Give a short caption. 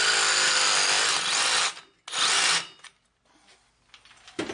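Ryobi reciprocating saw cutting the cast bronze gates and runner bars off a sand-cast plaque.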